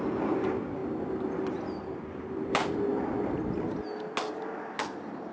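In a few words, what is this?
door latch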